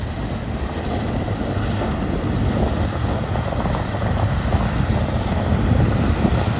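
Single outboard motor on a Sea Cat SL1 catamaran running out on the water, a low rumble mixed with wind buffeting the microphone, gradually growing louder.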